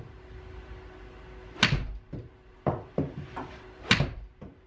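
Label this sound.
golf club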